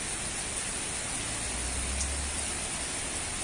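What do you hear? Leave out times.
Heavy rain from a downburst storm pouring steadily onto the street and grass, with a few sharp ticks scattered through it.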